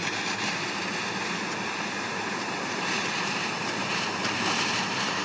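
Flip-top butane jet lighter burning with a steady hiss as it lights a cigarillo, cut off at the end by a sharp click as the lid snaps shut.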